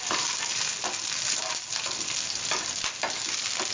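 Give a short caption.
Whole garlic cloves sizzling in hot oil in a kadai, with many small pops and ticks, while a slotted spatula stirs them around the pan.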